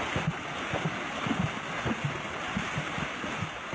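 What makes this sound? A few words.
water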